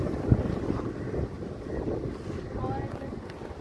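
Steady rumble of a moving car heard from inside the cabin: road and wind noise, with one short knock about half a second in.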